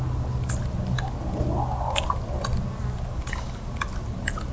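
Light, sharp clicks at irregular intervals, often in pairs, from a fishing reel and rod being worked while a stick surface lure is retrieved, over a steady low hum.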